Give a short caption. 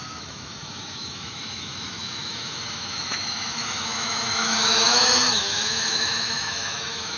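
E88 mini quadcopter's propellers and small motors whining and buzzing in flight.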